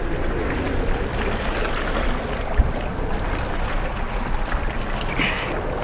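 Seawater sloshing and lapping against a boat's hull and the rig's steel legs, with wind on the microphone, as one steady wash of noise; a dull knock about two and a half seconds in.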